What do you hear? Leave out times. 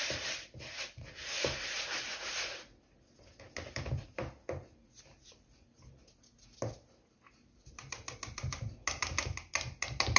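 Wire whisk scraping and clicking in a bowl of fine semolina moistened with oil, a dry, crumbly mix.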